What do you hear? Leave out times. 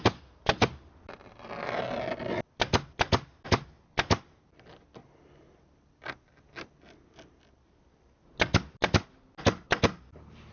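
Upholstery staple gun firing staples through vinyl into a wooden console frame, in quick runs of two or three sharp shots with short pauses between.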